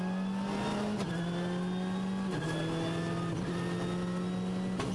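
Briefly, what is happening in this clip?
Ford Fiesta R5 rally car's turbocharged 1.6-litre four-cylinder engine heard from inside the cabin at full stage pace, revs climbing and dropping back again and again through quick gear changes.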